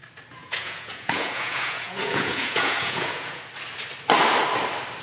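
Badminton rackets striking a shuttlecock in a doubles rally: four sharp hits, two close together near the start and two more later, each echoing off the metal walls of the shed.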